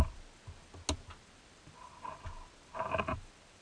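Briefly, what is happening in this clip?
Hollow plastic toy-truck body being handled and set down on a carpeted bench: a handful of light knocks and thumps.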